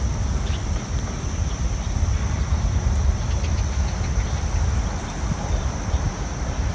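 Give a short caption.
Wind buffeting the microphone in a steady low rumble, with a faint steady high-pitched whine above it.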